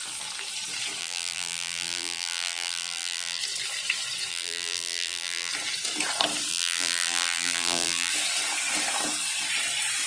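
Potato and pointed gourd pieces frying in oil in a kadai, with tomato and green chillies just added: a steady sizzling hiss with a few light clicks, a little louder in the second half.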